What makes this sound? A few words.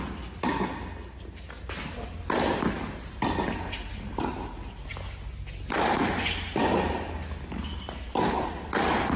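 tennis ball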